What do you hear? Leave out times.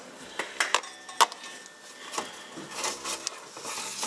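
Gloved hands working a clear plastic fluid hose into the transfer case fill port: irregular rustling and scraping with light clicks and clinks.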